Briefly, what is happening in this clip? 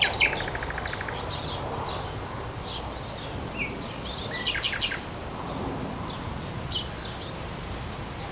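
Common nightingale singing.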